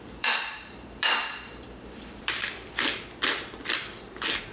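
Two metal spoons clinking against a ceramic casserole dish while tossing raw fish and onions in lime juice: three ringing clinks about a second apart, then a quicker run of lighter taps in the second half.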